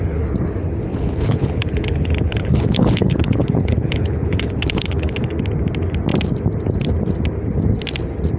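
Wind buffeting the microphone over a steady low rumble of tyres rolling on asphalt during a bicycle ride, with irregular light rattling clicks throughout.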